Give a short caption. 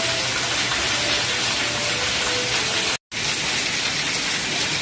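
Heavy rain falling steadily, a dense, even hiss, with water pouring off the roof tiles.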